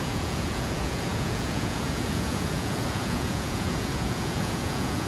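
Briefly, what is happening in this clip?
Turbulent water rushing in the outflow below a river dam.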